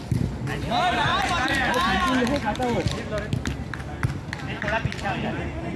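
A football kicked on artificial turf with one sharp thud, followed by a player calling out for about two seconds and then several lighter knocks of ball touches and footsteps.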